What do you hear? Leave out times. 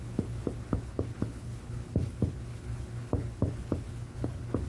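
Chest percussion.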